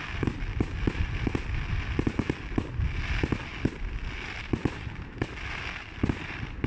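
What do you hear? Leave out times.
Fireworks display.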